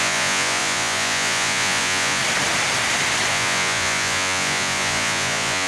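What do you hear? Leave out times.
Heavy downpour falling steadily onto the paved ground and puddles, an even, unbroken hiss of rain.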